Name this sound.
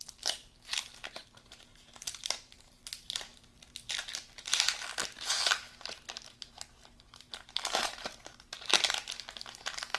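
card pack wrapper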